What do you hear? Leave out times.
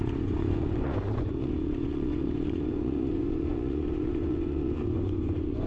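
Motorcycle engine running steadily, its pitch shifting slightly a few times.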